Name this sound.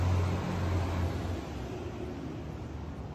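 train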